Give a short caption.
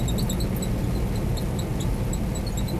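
Steady low drone of a semi truck's engine and tires on a wet, slushy highway, heard from inside the cab, with faint scattered high ticks.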